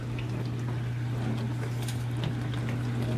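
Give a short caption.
Aluminium foil crinkling and a serving utensil scraping and clicking as a baked salmon-and-crab-stuffing portion is lifted out of the foil, over a steady low hum.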